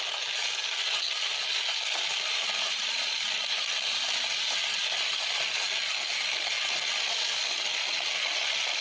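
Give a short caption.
Plastic toy dump truck pushed by hand over rough concrete, its plastic wheels rolling with a steady scraping noise.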